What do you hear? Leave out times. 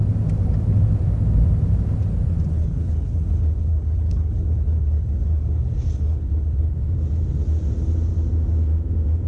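Car driving along a road.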